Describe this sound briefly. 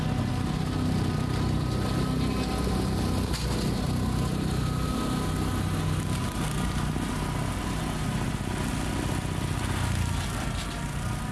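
Tractor engine running under load, driving a Woods BB720XWD rotary slasher cutting grass, with a steady whine from the cutter drive.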